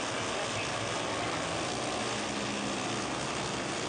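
A pack of wingless 500-class mini sprint cars racing, their engines blending into one loud, steady drone.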